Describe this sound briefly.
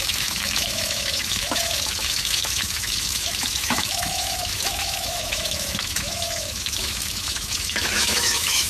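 Tilapia steaks sizzling steadily in hot oil in a steel karai, with a metal spoon scraping and clinking against the pan now and then as the fried pieces are lifted out.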